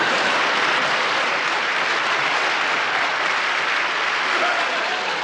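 Studio audience applauding steadily, easing off slightly near the end.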